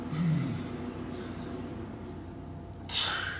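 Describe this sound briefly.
A man breathing hard through the exertion of diamond push-ups.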